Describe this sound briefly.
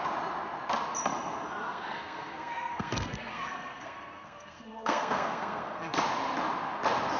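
Big-ball paddleball rally: paddles hitting the ball and the ball banging off the front wall and floor, each hit echoing in the hall.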